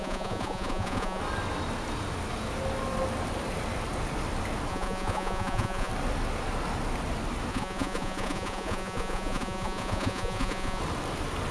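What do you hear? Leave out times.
Steady rush and splashing of water jets arcing into a swimming pool.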